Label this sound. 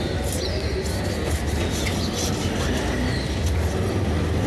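crow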